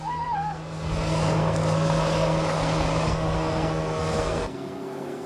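MacGregor 26M's outboard motor running steadily under power, with a rush of water and wind. There is a brief wavering high tone near the start, and about three-quarters of the way through the engine sound cuts off to a quieter background.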